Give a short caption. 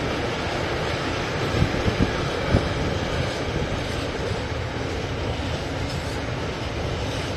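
Freight train of empty container flat wagons rolling past: a steady rumble of wheels on rail.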